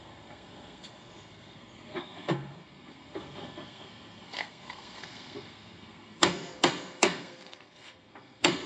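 A hammer pounding on a semi-trailer's sliding-tandem locking pins to free them where they have stuck. There are a few lighter knocks, then about two-thirds of the way in, five hard metal blows in two quick groups.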